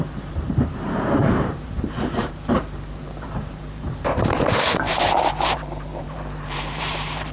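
Handling noise of a phone being moved and picked up: scattered knocks, taps and rustling, loudest in a burst about four and a half seconds in, over a steady low electrical hum.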